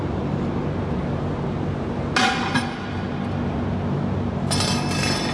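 Steel tire tool clanking against a truck wheel rim, once about two and a half seconds in and again near the end, where it rattles longer with a metallic ring, over a steady low hum.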